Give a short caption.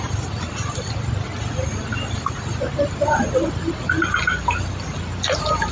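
Insects, crickets or cicadas, keeping up a steady high-pitched drone.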